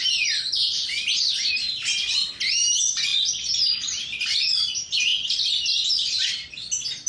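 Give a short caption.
Caged European goldfinches (Siberian and parva types) and a Raza Española canary singing together, a dense, unbroken mix of twittering and warbling phrases.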